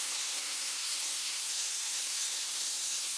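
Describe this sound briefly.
Steady hiss of room noise around an N gauge model railway layout.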